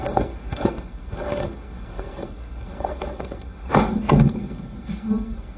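Hair being brushed and handled, soft rustling strokes, then two sharp knocks about half a second apart, some three and a half seconds in.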